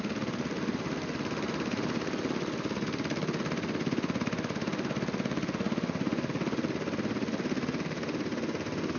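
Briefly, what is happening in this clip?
UH-60 Black Hawk helicopter running on the ground with its rotors turning: the steady sound of its twin turboshaft engines under a fast, even rotor chop.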